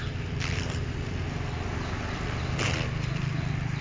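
Outdoor ambience: a steady low hum, with a bird's short whistled call that rises and falls at the very start and two brief rustles, about 0.5 and 2.5 seconds in.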